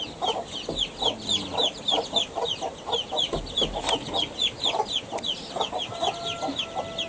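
Young pakoy chicks peeping without a break: short, high, falling peeps, several a second, with lower clucking underneath.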